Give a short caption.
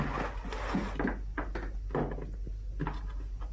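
Hard plastic toy farm animals being set down, tapping and clacking against a tabletop and a plastic toy barn in a run of irregular knocks.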